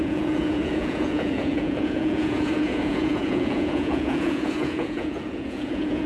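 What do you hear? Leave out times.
Amtrak Auto Train's auto-carrier cars rolling past: a loud, steady rumble of steel wheels on rail with a constant hum running through it.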